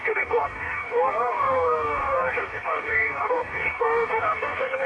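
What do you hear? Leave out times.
A man's voice received on a President Lincoln II CB radio in lower sideband, coming from the set's speaker. It is cut to a narrow middle band of pitch, thin like a telephone, over a steady low hum.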